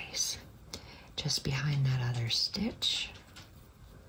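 A woman whispering and murmuring softly to herself, with a short held hum about halfway through.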